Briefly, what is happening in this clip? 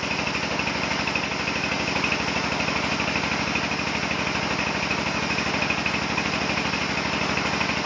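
Sawmill machinery running steadily, an even engine-like hum that neither rises nor falls.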